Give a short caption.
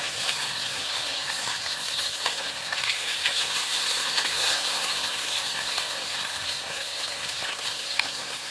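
Fish pieces rubbed with salt and turmeric sizzling steadily as they fry in mustard oil in an iron kadai, with the occasional scrape of a metal spatula turning them.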